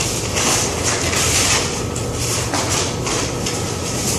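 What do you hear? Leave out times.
Sheets of paper rustling as they are handled and unfolded: a run of short, crackly rustles.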